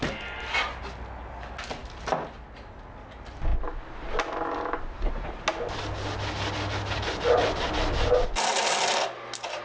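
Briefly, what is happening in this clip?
Cedar boards being handled and rubbed in the shop, with scattered knocks and scraping.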